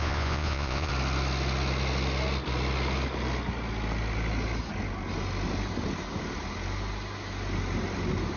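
Heavy diesel engines of a farm tractor and a Mercedes-Benz Axor truck running: a steady low drone whose note shifts about five seconds in and wavers near the end.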